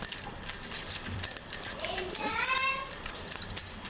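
A cat meows once, a rising call a little after two seconds in, over a light, continuous crackling and clicking of hands squeezing sticky dough.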